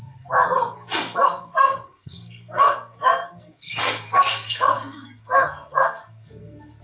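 A dog barking repeatedly, short barks often coming in pairs, over a low steady hum.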